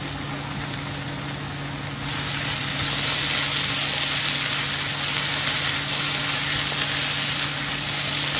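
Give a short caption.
Shredded bamboo shoots sizzling as they stir-fry in a hot nonstick pan while a wooden spatula stirs them.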